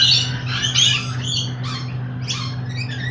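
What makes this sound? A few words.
lorikeet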